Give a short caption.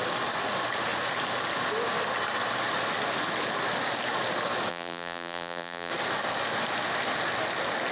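Steady hiss of heavy rain falling on floodwater covering a street.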